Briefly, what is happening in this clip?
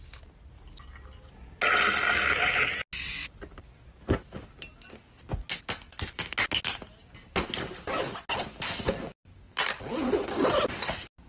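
Close-up handling sounds of bottles and toiletries: a string of separate taps, clicks and clinks as plastic bottles and containers are picked up, opened and set down.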